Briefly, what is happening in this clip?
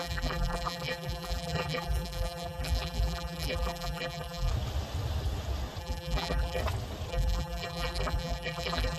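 Silicone whisk stirring a thick cream sauce in a metal pot: soft, irregular light clicks and scrapes over a low steady rumble.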